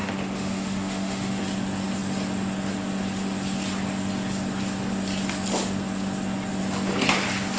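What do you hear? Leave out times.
A steady mechanical hum with a few short knocks and rustles, about five in all, from the plastic of a portable swimming pool being handled.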